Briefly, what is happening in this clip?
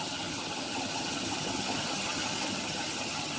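Large band saw running, its blade cutting through a wooden log: a loud, steady rushing noise whose tone shifts a few times.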